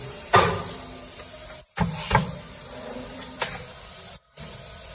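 Short knocks and handling noise from a black plastic spin-dryer tub while a rubber strip is worked onto its rim by hand: about four sharp knocks, the loudest about half a second in and a pair near two seconds, over a steady hiss.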